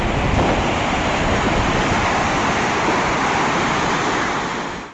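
River in flood rushing and churning over rapids: a loud, steady rush of water, which cuts out abruptly near the end.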